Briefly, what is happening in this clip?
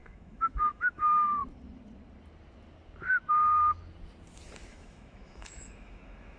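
A person calling a dog: a quick run of about seven clicking sounds.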